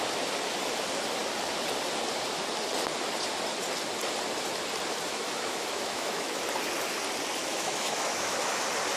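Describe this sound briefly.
Flood-swollen, muddy river rushing fast and steadily, with a few sharp clicks.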